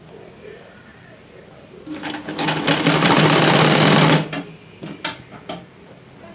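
Domestic sewing machine stitching a seam in one burst of about two seconds, a rapid even clatter of roughly ten stitches a second, then stopping. A couple of light clicks follow.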